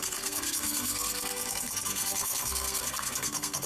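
Wire whisk beating eggs and sugar in a stainless steel bowl: rapid, rhythmic scraping strokes of the wires against the metal, whipping the mixture until lightly frothy for a chocolate coulant batter.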